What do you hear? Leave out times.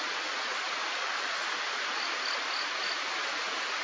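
Steady rush of flowing river water.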